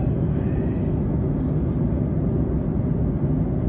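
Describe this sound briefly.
Airliner cabin noise in flight: a steady, even low rumble of engine and airflow noise from a window seat.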